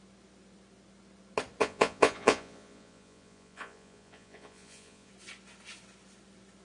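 Five quick, sharp knocks in about a second, the last two loudest, then a few faint clicks.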